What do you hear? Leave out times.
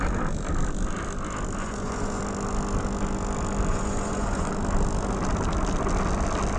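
A homemade electromagnetic oscillator engine, made of copper coils, running and vibrating the paper wings of a robotic insect, giving a steady pitched buzzing hum.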